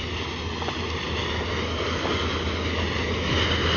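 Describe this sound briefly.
Diesel engine of a Volvo wheeled road-rail excavator running as it travels along the track, growing steadily louder as it approaches.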